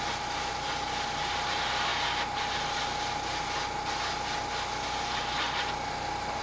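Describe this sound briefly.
Small airbrush compressor running with a steady hum, under the hiss of an airbrush spraying paint, the hiss swelling in a few short spells.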